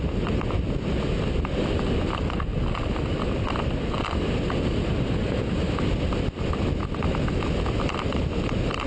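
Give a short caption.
Wind buffeting the microphone of an onboard camera on a bicycle riding fast around a velodrome, with frequent clicks and rattles.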